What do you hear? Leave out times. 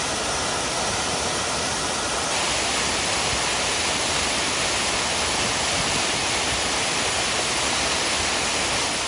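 Waterfall of a mountain river pouring through a narrow rock gorge: a steady, loud rush of falling water.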